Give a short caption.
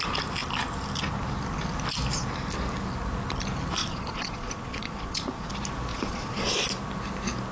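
A person chewing and biting into a sloppy joe sandwich on a soft bun: irregular wet mouth clicks and smacks, a few sharper than the rest.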